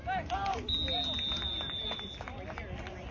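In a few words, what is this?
whistle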